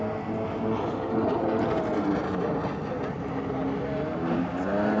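Stand-up jet ski engine revving up and down in pitch as it carves through turns, with a rush of water spray beneath it.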